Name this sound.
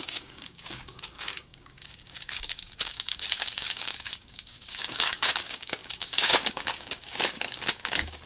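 foil wrapper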